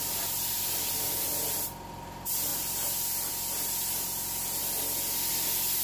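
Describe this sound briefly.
Air spray gun hissing as it sprays clear coat, in two long trigger pulls.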